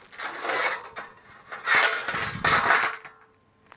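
Scuffing footsteps on an asphalt-shingle roof in two bursts of about a second each, with a few light metallic clinks.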